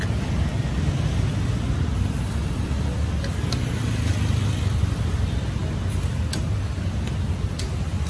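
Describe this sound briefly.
Street traffic: a steady low rumble of passing vehicles.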